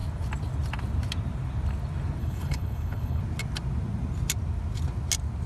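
Scattered light metallic clicks and taps as the oil pressure sensor is turned out of the engine block by hand, over a steady low rumble.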